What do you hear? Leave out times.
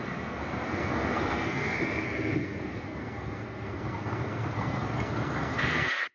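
Traffic on a highway.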